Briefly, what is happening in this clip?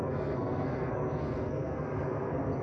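Four helicopters flying in formation overhead: a steady drone of engines and rotors with several held tones, slowly fading.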